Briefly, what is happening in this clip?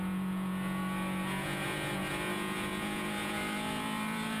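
Suzuki Swift Cup race car's four-cylinder engine running hard at high revs, heard from inside the cockpit.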